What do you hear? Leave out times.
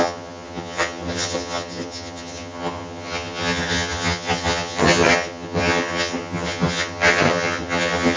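Packing tape on a cardboard box being cut and torn open with a knife: on-and-off scratchy slicing and ripping, with cardboard rubbing and a few sharp clicks.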